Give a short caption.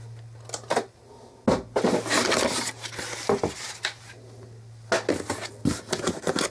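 Cardboard box inserts and plastic wrap being handled while vacuum cleaner parts are unpacked: scraping, rustling and crinkling with sharp knocks.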